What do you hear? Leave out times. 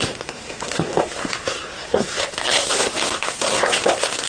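Clear plastic shrink wrap being torn and peeled off a small cardboard game box, crinkling. It starts with a few scattered crackles.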